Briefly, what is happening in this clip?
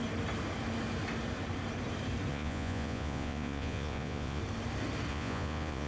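Heavy diesel engines of a Volvo EC250DL excavator and a tipper dump truck running steadily under work.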